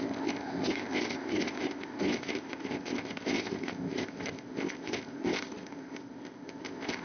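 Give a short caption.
Electric mobility scooter rolling along a concrete sidewalk, its body and tiller rattling with frequent irregular knocks and clicks as the wheels run over the cracks and slab joints.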